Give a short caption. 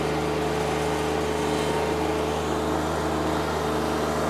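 Ventrac 4200 compact tractor's engine running steadily under load with its power rake attachment driving through the soil.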